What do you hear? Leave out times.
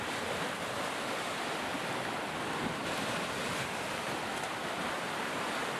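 Ocean surf.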